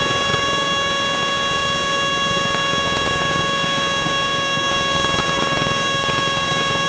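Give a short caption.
Robin DR400 light aircraft's piston engine and propeller droning steadily in level cruise, heard inside the cockpit, with a few steady whining tones over the drone.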